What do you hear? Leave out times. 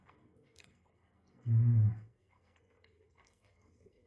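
Eating sounds: a spoon and fork clicking lightly against a ceramic plate, and chewing.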